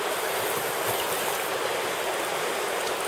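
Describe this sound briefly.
Steady rush of a river's flowing current.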